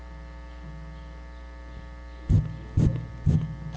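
Steady electrical mains hum from a church sound system. About two and a half seconds in come three dull thumps, half a second apart, picked up through the microphone.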